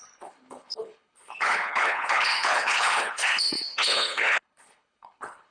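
Table tennis ball pinging sharply off bats and table during the last strokes of a rally, within the first second. Then comes a loud stretch of noise lasting about three seconds, broken into short segments, before it falls away.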